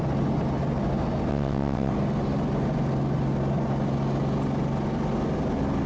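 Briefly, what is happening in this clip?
Robinson R44 helicopter's piston engine and rotors running with a loud, steady drone, heard from the cabin as it hovers down and settles onto the landing pad.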